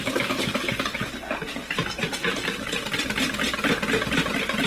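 A utensil stirring a batter of buckwheat flour and water in a bowl, scraping the bowl in a quick, steady rhythm.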